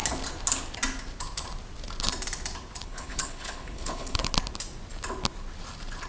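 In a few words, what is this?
metal parts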